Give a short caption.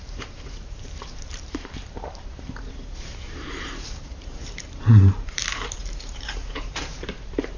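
Biting into and chewing a Taco Bell crunchy taco close to the microphone: the hard corn taco shell crunches and cracks in sharp bites.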